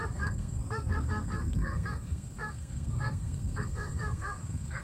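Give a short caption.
Young German Shepherd barking over and over in quick strings of short, high barks with brief pauses, as it is worked up by the handler's agitation in bitework. A steady low rumble runs underneath.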